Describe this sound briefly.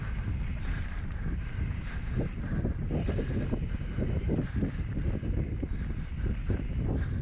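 Wind rumbling on the microphone of a mountain bike ridden fast along a dirt singletrack, with the tyres rolling over dirt and loose stones and the bike rattling.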